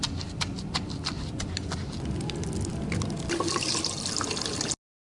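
Wet, sticky clicking of a makeup brush's bristles being worked through soapy lather, then a tap running as the brush is rinsed under the stream. The sound cuts off suddenly about four and a half seconds in.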